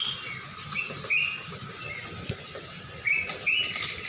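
A small bird chirping in short, repeated high calls, in two clusters a couple of seconds apart. Near the end come a few light taps as dry cat food is tipped from a plastic bottle onto the tiled floor.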